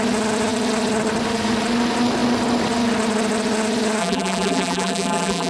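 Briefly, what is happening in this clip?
Quadcopter's four brushless motors spinning 9-inch propellers, heard through the onboard action camera as a steady hum at a constant pitch over a thick rush of air.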